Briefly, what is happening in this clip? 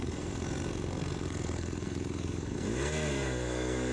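Small dirt-bike engine running steadily.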